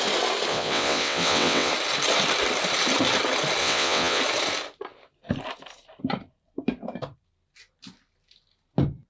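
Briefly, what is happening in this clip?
Antique Frost King hand-crank ice cream maker being churned by a cordless drill on its crank.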